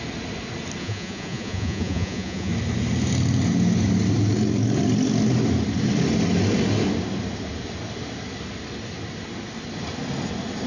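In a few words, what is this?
street traffic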